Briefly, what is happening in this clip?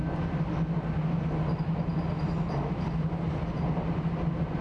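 The inside of a New Jersey Transit electric commuter train car running at speed: a steady rumble with an even low hum.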